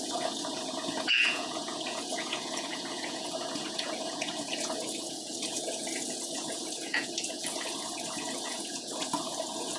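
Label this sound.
water tap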